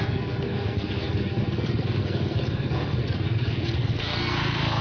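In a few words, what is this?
motor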